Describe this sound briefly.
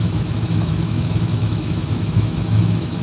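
Steady low mechanical hum with an even pitch that does not change.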